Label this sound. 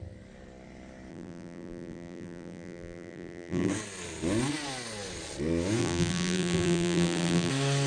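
chainsaw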